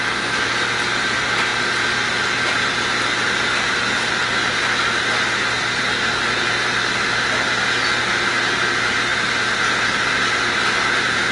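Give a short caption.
Steady machine-like whirring noise with a low hum and a few faint high whining tones, unchanging in level.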